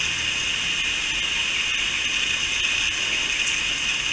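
Steady background noise: a constant high-pitched hiss with a faint low rumble beneath, with no distinct sounds from the wallaby.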